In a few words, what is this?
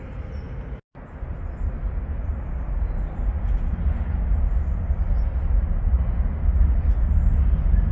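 outdoor ambience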